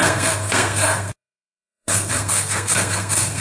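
Kitchen knife slicing on a plastic cutting board, a sharp knock with each stroke: tomato first, then, after a short dead-silent break, red onion. A faint steady low hum underneath.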